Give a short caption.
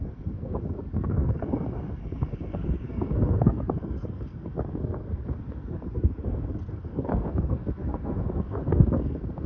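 Heavy wind buffeting the microphone, with the electric motors and propellers of a radio-controlled model plane buzzing overhead.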